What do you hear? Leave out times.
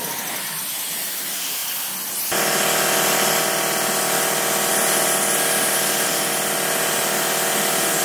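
Gravity-feed compressed-air paint spray gun hissing steadily as paint is sprayed, in several stretches broken by cuts. A steady hum with several pitches sits behind the hiss in some stretches.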